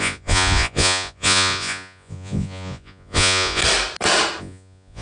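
A PowerShot staple gun firing staples through carpet into a wooden shelf: about seven sharp snaps, three in quick succession, a pause of about two seconds, then three more and one near the end.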